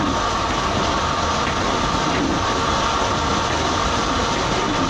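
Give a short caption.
Metal lathe running steadily while its cutting tool turns down a steel pin, a constant machine hum with a few steady tones.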